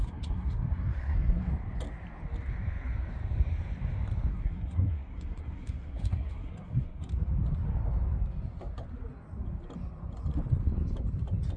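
Small clicks and rustles of electrical cable and a plastic junction box being handled as the cable is fed through a grommet, over a low, uneven rumble.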